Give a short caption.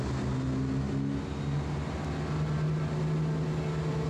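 Diesel train at a station platform over a steady background hiss.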